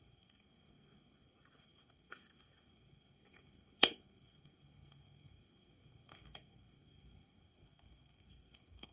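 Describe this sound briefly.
Plastic clicks from handling a plastic lip gloss compact.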